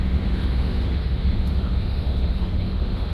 花瓶岩, Hsiao Liouciou Island - At the beach
At the beach, Sound of the waves, Tourists are dabble
Pingtung County, Taiwan, 1 November 2014